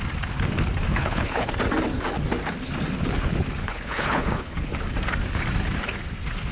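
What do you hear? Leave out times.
Mountain bike running fast down a dirt and gravel trail: a steady rush of tyre and wind noise on the microphone, broken by frequent sharp clattering knocks as the bike hits bumps and stones.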